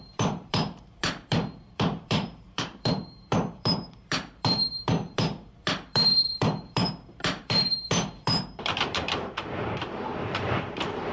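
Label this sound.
hammer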